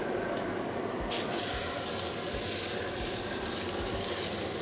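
Meat sizzling as a rolled, stuffed flank steak is laid on an oiled, ripping-hot grill plate over a charcoal fire. The sizzle starts suddenly about a second in and carries on steadily.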